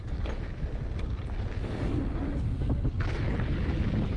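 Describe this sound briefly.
Wind buffeting an action camera's microphone as a mountain bike rolls fast down a dirt jump line, with tyre rumble on the loose dirt.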